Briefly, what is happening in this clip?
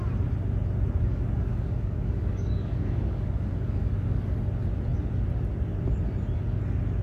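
Outdoor ambience: a steady low rumble with a few scattered bird chirps over it.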